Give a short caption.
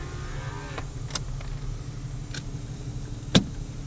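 Vehicle engine idling, heard from inside a car's cabin.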